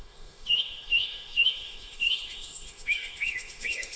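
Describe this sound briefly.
Birds singing: a run of repeated short chirps.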